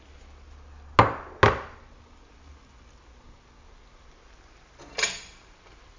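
A stone mortar knocked hard twice against the rim of an enamelled pot, about half a second apart, to empty ground crayfish into the stew, then a lighter clank about four seconds later.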